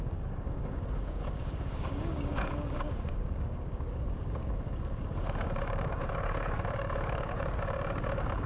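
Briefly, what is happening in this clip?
Motorbike engine running at steady riding speed.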